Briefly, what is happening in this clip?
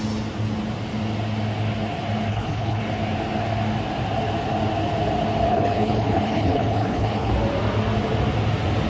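Electric metro train pulling out of an underground station and accelerating.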